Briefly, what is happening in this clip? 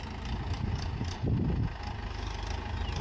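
Mahindra Yuvo tractor's diesel engine running as it pulls a loaded trolley.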